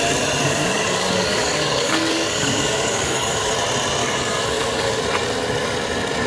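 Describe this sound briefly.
Electric motor and gearbox of a radio-controlled model truck whining steadily as it crawls, the pitch wavering slightly with the throttle.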